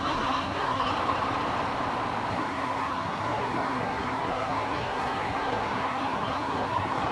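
BR Class 33 diesel locomotive running as it approaches slowly: a steady engine drone with a thin, steady high whine over it, growing slightly louder after about a second.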